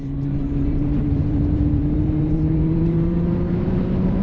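Kawasaki Z750 motorcycle's inline-four engine pulling hard in one gear under acceleration, its note rising slowly and steadily. It comes in just after a brief drop in sound at the start.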